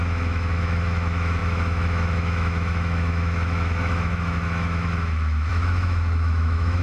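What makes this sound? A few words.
airplane engine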